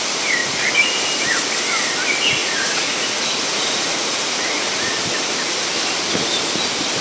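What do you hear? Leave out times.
Outdoor garden ambience.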